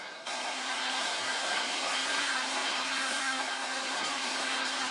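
Corded electric leaf blower running steadily, blowing acorns and nesting debris out of a car's engine bay. About half a second in the sound drops briefly, then the blower runs on steadily with a low hum under its rushing air.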